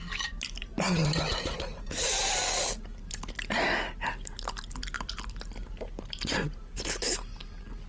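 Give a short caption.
A person eating spoonfuls of jelly in a very hot chili sauce: chewing and mouth noises with small spoon clicks.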